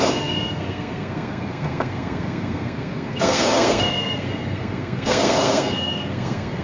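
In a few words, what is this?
checkweigher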